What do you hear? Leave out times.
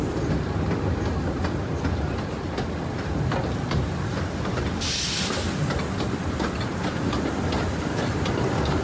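Taipingshan forest railway's small narrow-gauge train running along the track.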